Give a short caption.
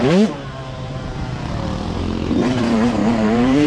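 Yamaha YZ125 single-cylinder two-stroke motocross engine revving up and falling back over and over as it is ridden hard around a dirt track, heard from the rider's helmet over a rush of wind noise.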